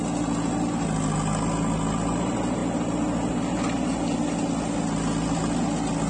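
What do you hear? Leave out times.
JCB backhoe loader's diesel engine running steadily at close range while its backhoe arm digs soil.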